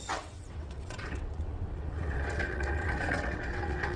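Bosch POF 1200 AE plunge router whining at full speed, then switched off and spinning down in a falling whine about half a second in. A low hum follows, and from about two seconds in a steady mid-pitched mechanical drone with scattered ticks.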